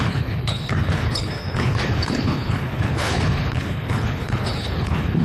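Basketball dribbled on a hardwood gym floor during one-on-one play: irregular sharp bounces and thuds over a steady low rumble.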